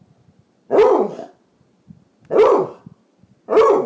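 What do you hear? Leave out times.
Basset hound howling: three long, wavering howls, each starting on a loud high note and sliding down to a lower pitch.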